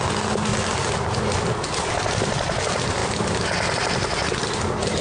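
Two short bursts of full-auto airsoft gunfire, each a fast rattle of about fifteen shots a second lasting under a second, the first about two seconds in and the second about three and a half seconds in. Underneath, steady rustling and footfalls on leaf litter.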